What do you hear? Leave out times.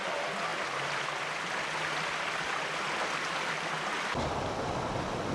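Loud, steady rushing and hissing of water pouring from a broken fire-sprinkler water main.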